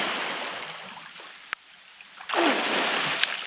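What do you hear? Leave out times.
A man in clothes jumping into a pond.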